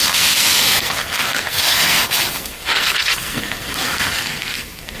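Nylon tent fabric rustling and straps being handled as a tailgate tent is fastened to a car's wheel. There is a loud rustle in the first second, then several shorter rustles.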